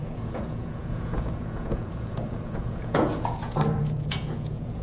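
GFP 200 Series cold roll laminator running, a steady electric drive hum as its rollers turn and draw a foam core board through the nip. A short louder sound comes about three seconds in.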